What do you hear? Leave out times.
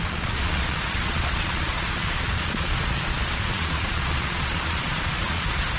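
A steady, even rain-like hiss with no distinct events in it.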